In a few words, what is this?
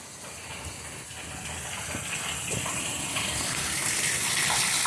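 rain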